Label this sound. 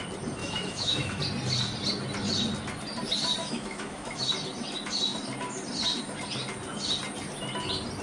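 bird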